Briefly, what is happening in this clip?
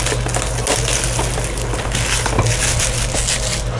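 Plastic shrink-wrap crinkling as it is handled and pulled off a sealed trading-card hobby box, with a few sharp clicks and taps of the cardboard box.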